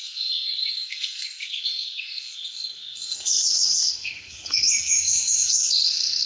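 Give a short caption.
Many small birds chirping and trilling at once, a dense overlapping chorus of quick high calls that swells and fades.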